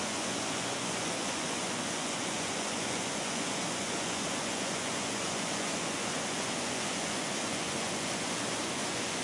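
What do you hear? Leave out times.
A 120-foot waterfall pouring over its drop: a steady, unbroken rush of falling water.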